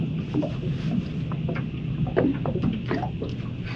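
Short squeaky animal calls, many in quick succession, over a steady low hum.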